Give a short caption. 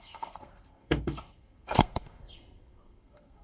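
A string of irregular sharp wooden knocks and clinks as an old wooden wall clock with a cracked glass front is handled, turned over and set down on a wooden workbench.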